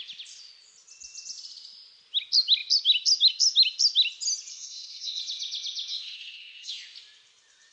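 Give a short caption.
A songbird sings short phrases of rapid, high repeated notes, several times with pauses between.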